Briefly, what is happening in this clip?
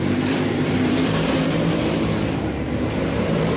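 Motor vehicles passing on a street, their engines rising and falling in pitch as they come and go.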